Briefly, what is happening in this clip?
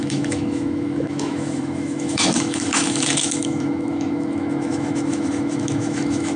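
Metal spoon clinking and scraping against an aluminium baking tin.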